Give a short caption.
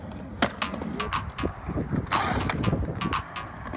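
Skateboard wheels rolling over concrete with a steady rumble, broken by sharp clacks of the board and trucks striking the ground.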